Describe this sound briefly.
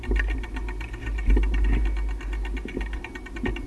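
Bicycle riding along a dirt trail.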